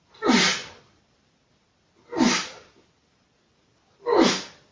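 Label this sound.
breathing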